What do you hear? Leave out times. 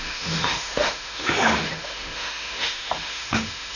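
Stew sizzling in hot oil in a nonstick frying pan while a slotted spatula stirs and scrapes it in short, irregular strokes.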